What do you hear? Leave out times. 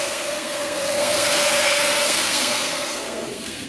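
Rotary carpet-scrubbing machine running on a wet, foamy carpet: a steady motor hum under the loud swish of the spinning brush head churning shampoo.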